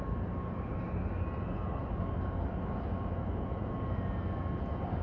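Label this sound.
engine drone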